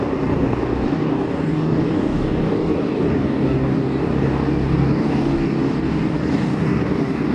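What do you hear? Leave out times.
Class 14 diesel-hydraulic locomotive D9531 running under full power on a climb, its Paxman diesel engine loud and steady.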